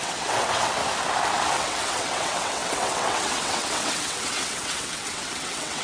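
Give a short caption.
Spray from a garden hose pattering onto dense citrus foliage and pots, a steady rain-like hiss.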